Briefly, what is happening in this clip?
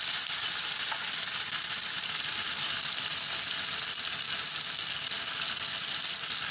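Small clicks and rustles of kitchen scissors cutting open a meat package.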